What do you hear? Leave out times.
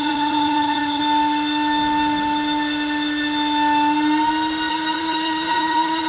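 Small brushless motor spinning a 4052 propeller on a static thrust-test stand.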